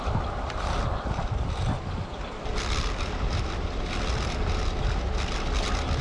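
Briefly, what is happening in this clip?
Wind buffeting the microphone and the road bike's new 700x28 tyres rolling on asphalt while it is ridden, as a heavy low rumble over a steady rushing hiss.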